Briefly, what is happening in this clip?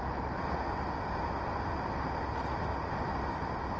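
Radio-control P-51D Mustang model plane in flight, heard from on board.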